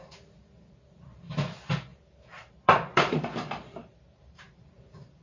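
A kitchen cupboard being opened and things inside it moved about: a couple of soft knocks, then a sharp knock about three seconds in followed by about a second of rattling clatter.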